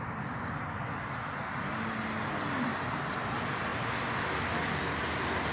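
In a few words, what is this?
ambience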